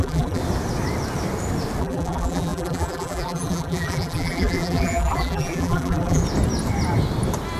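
Birds singing, with several quick runs of short high chirps, over a steady low rumble.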